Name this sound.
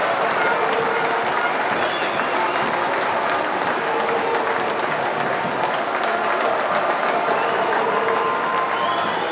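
crowd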